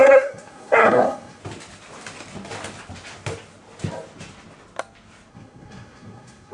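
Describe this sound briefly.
Basset Artésien Normand puppy barking.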